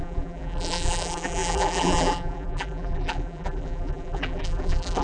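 A long slurp of cup instant noodles about half a second in, then chewing broken by a few short, sharp clicks.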